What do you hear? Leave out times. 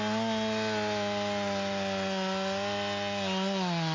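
Gas chainsaw revving up and cutting through a stack of slab wood at full throttle, its pitch sagging now and then as the chain bites.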